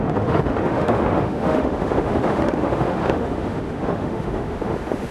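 Wind buffeting the microphone of a riding electric scooter, a loud rushing roar with no engine sound, dying down over the last second or two.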